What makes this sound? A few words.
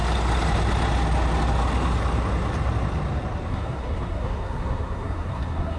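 truck engine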